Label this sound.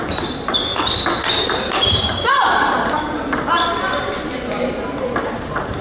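table tennis ball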